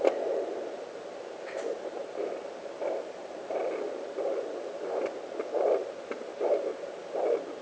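Hand-held fetal doppler's speaker playing rhythmic whooshing heartbeat pulses picked up by the probe on a pregnant belly, over a steady hiss.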